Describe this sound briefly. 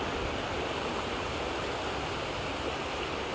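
Steady rushing wash of shallow sea water at the water's edge, with no distinct waves breaking.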